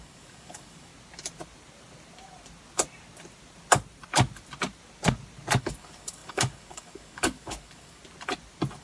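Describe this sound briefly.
White slime being pressed, squished and pulled apart by hand, giving faint, irregular sharp clicks and pops.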